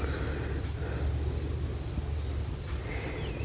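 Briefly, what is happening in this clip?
Outdoor insect chorus: a steady, unbroken high-pitched trilling in two bands, with a low rumble underneath and a few faint short chirps.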